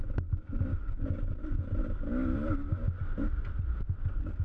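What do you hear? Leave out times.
Dirt bike engine running under load, its revs rising and falling again and again, with frequent sharp knocks and rattles from the rough track.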